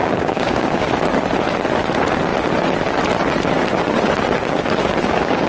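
Heavy rain falling steadily, a loud even hiss packed with the crackle of close drop hits.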